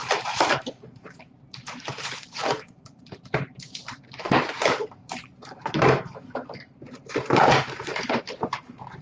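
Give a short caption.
Hockey card packs and their cardboard box being handled: irregular rustling and crinkling of foil pack wrappers and cardboard as packs are pulled out and sorted.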